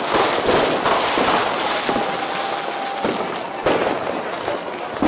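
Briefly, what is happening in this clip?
Fireworks bursting overhead: a dense, unbroken run of bangs and crackles.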